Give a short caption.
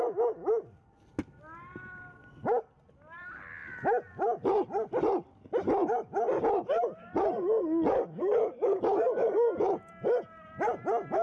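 A pack of basset hounds barking and baying at once, a near-continuous din of overlapping barks and drawn-out howls.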